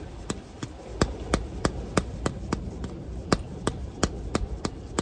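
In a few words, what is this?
flip-flop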